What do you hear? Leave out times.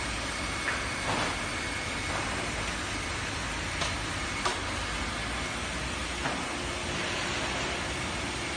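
Large vertical log band saw and its carriage running while sawing timber: steady machine noise with a few sharp knocks.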